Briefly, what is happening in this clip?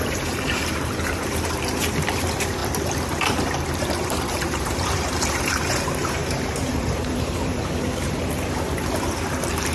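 Pedicure spa chair's whirlpool jet churning water steadily in the foot basin.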